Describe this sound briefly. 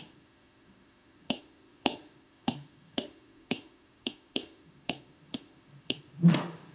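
Key clicks from an iPad's on-screen keyboard as an email address is typed, about fourteen short clicks at an uneven typing pace.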